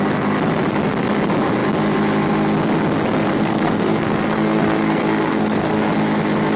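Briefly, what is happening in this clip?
Quad (ATV) engine running steadily at road speed.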